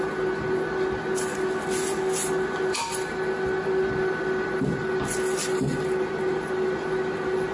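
Steady workshop hum, with a few light clicks and two dull knocks about four and a half and five and a half seconds in, as locking pliers are clamped and worked on a seized, weld-built-up blade screw in a cast-iron mower bottom blade block. The screw stays stuck.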